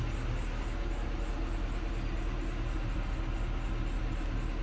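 Kobelco SK200-10 excavator's diesel engine running with a steady, even hum.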